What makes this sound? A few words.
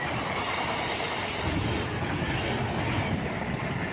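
freight train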